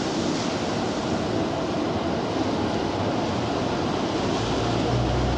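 Steady hiss of rain and wind, with a low rumble coming in about four seconds in.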